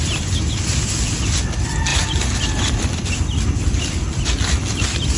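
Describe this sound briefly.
Chickens clucking softly now and then as they forage, with light scratching and rustling in dry bamboo leaf litter.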